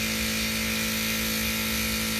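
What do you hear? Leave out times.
Air compressor running steadily with a constant hum, under the hiss of a gravity-feed paint spray gun spraying single-stage paint.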